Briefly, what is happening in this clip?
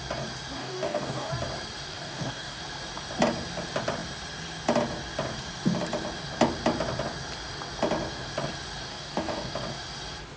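A steady hiss from a pan of boiling water on a gas hob, with repeated clicks and taps as kitchen tongs open, close and knock against the pan and a glass baking dish while lasagna sheets are lifted out.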